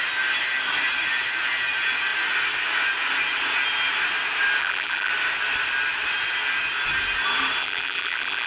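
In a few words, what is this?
angle grinder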